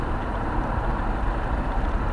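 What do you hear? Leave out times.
Steady road and wind noise of a car cruising at open-road speed, heard from inside the cabin: an even rumble of tyres, wind and engine with no changes.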